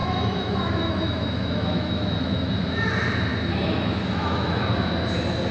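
Steady background noise of a large indoor hall with a constant thin high whine and faint, indistinct voices in the distance.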